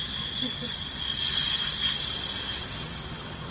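Pressurised CO2 hissing from a charger into a soda siphon to recarbonate homemade orange soda that had gone flat. The hiss starts abruptly and fades slowly over about four seconds.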